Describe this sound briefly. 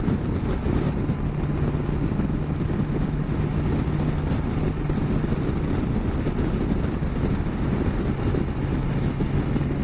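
BMW S1000 XR's inline-four engine at a steady highway cruise.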